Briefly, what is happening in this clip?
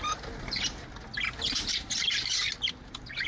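Budgerigars chattering and warbling nonstop, with rapid chirps and sharp squawks in among them. This is the busy chatter of budgies in breeding mood.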